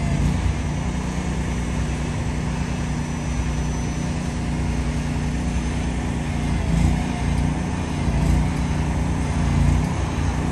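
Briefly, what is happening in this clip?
Diesel engines of heavy-haul trucks running as they slowly move a long steel bridge beam on multi-axle trailers: a steady low drone with slight swells.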